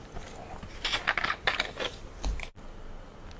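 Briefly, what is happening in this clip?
Close-miked eating: a person biting and chewing food, with many short sharp crunches and wet mouth clicks and a few longer, louder chewing sounds.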